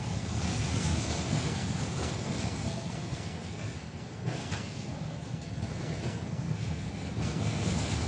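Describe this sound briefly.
Interior running noise of a 71-605A (KTM-5) tram car under way: a steady low rumble of motors and wheels on the rails, with occasional clacks from the wheels passing over the track.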